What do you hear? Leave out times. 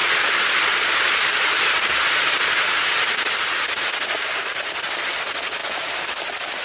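KATO N-gauge model trains running on layout track: first a quick run of clicks from wheels over the rail joints.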